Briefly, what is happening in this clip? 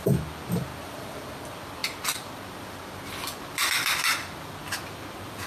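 Light clicks and taps from handling a beaded wire necklace and small metal tools on a work surface.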